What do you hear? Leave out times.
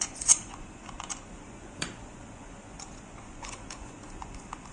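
Scattered plastic clicks and taps as a switched wall-socket faceplate is handled and fitted onto its plastic back box.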